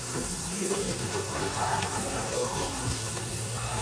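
Strips of pork belly sizzling steadily on a Korean barbecue grill plate.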